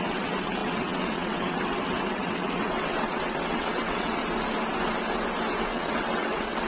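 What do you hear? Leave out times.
Multi-needle computerised quilting machine running: a loud, steady mechanical noise from the long needle bar stitching, with no pauses.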